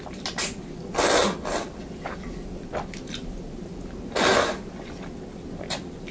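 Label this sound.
slurping noodles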